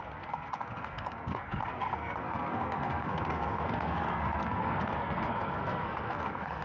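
Hooves of several horses walking on a paved road: an irregular, overlapping clip-clop of many hoof strikes, several a second.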